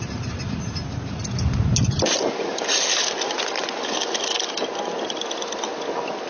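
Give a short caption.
Hand tools working on a pickup truck's front suspension: metal clinks and several bursts of rapid, ratchet-like clicking.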